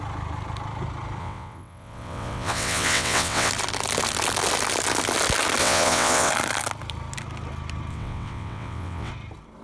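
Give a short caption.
A car tyre rolling over food and crushing it: potato chips crackling.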